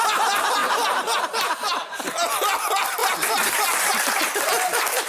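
Studio audience laughing together, breaking out at once in response to a punchline and carrying on as a dense, steady wash of many voices.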